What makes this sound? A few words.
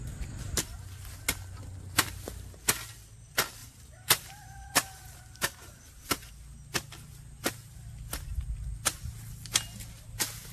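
strikes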